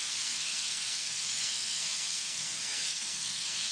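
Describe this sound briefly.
Steady hiss of a gas torch flame playing on a sand-filled steel exhaust pipe, heating it to be bent.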